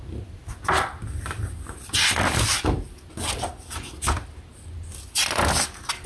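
Pages of a paperback picture book being turned and pressed flat by hand: a sharp tap about half a second in, then two papery swishes.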